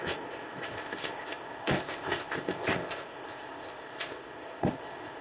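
Cardboard shipping boxes being opened by hand: packing tape cut with scissors and pulled away, and box flaps handled, giving a handful of separate sharp clicks, knocks and rustles.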